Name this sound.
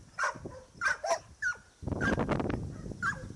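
dog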